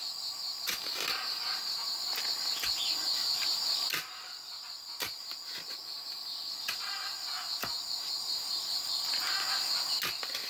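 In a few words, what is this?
digging pole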